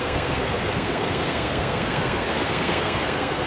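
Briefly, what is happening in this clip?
Sea surf washing on a rocky shore: a steady rushing noise that swells and eases.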